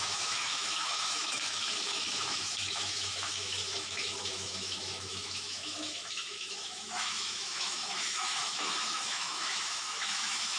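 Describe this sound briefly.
Whole boiled eggs sizzling in hot oil in a kadai.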